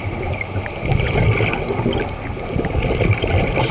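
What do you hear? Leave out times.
Scuba diver's regulator breathing heard underwater.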